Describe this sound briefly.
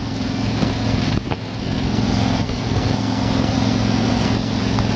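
Yamaha Wild Star XV1600's air-cooled V-twin engine running steadily at highway cruising speed, with heavy wind noise on the microphone.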